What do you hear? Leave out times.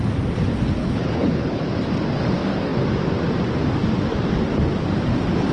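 Whitewater rapids of a river running at about 600 cfs rush loudly all around a kayak, heard up close.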